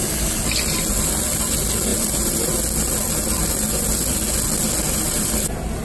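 Beef kalbi sizzling on a gas-fired yakiniku grill: a steady hiss that drops off sharply near the end.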